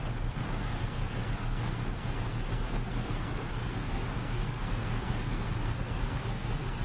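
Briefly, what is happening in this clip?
Small ornamental waterfall, water pouring in many thin streams over a stone ledge into a pool: a loud, steady rush of splashing water.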